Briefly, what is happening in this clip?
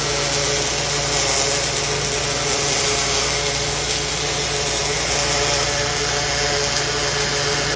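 Robotic MIG welding torch arc-welding a metal plate: a steady hiss from the arc, over a low machine hum.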